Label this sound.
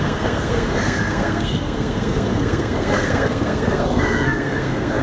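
crow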